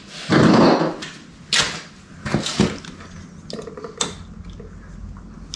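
Windshield mounting clamps being handled and slid down a motorcycle fork tube: a short, loud scrape about half a second in, then a few light clicks and knocks of the clamp parts.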